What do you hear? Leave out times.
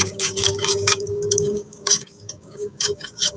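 Hand and a thin rod probing a flooded mud crab burrow: irregular clicks, scrapes and small splashes of muddy water.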